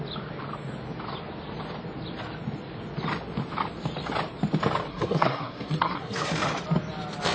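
A horse cantering on sand arena footing, its uneven hoofbeats growing louder as it passes close about halfway through, with two short rushing noises near the end.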